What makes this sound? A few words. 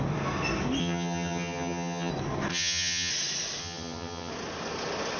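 diesel railcar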